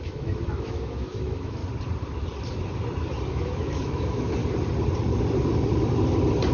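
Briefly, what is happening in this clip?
Diesel locomotive hauling a passenger train into the station.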